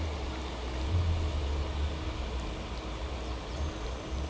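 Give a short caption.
Outdoor wind at an open lakeshore: a low, uneven rumble of wind buffeting the microphone over a steady rushing hiss.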